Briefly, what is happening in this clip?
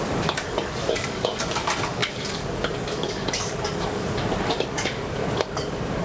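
Noodles sizzling in a hot wok while a metal ladle stirs and scrapes through them, with frequent sharp clinks of the ladle against the wok.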